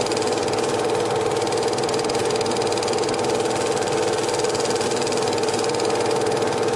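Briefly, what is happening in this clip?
Cine film projector running steadily: a constant motor hum with the rapid mechanical chatter of the film transport.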